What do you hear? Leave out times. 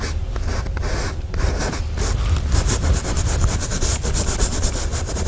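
Paintbrush scrubbing and dabbing oil paint onto a canvas.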